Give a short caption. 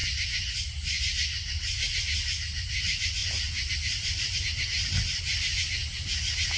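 Night insect chorus.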